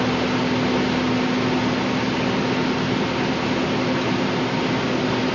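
Vintage automatic washing machine spinning: a steady machine hum with one constant low tone under an even rushing noise. The machine has no outer tub, so the spun-out water is thrown straight out of the tub.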